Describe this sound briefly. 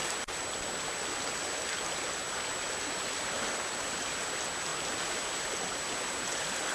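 Steady rush of flowing creek water, an even noise with no distinct events, picked up by a trail camera's microphone.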